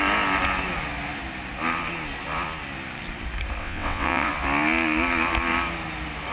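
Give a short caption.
Kawasaki 250 motocross bike's engine on the race track, revving hard and falling off again and again as the throttle is opened and rolled off, its pitch climbing through each gear, heard from on board with wind noise on the microphone.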